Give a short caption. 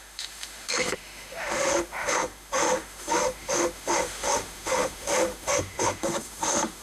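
The rusty threaded chuck shell of an old hand drill being twisted off in a vise.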